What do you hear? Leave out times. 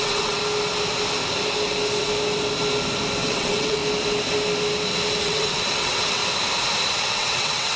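Lockheed Martin F-22 Raptor's twin Pratt & Whitney F119 turbofans idling.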